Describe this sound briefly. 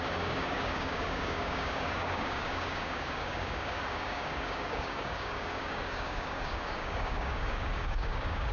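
KiHa 40-series diesel railcar pulling away from a station.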